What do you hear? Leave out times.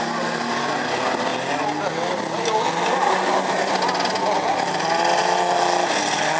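Several banger race cars' engines running together, a dense mix of notes rising and falling as they rev hard around a dirt oval.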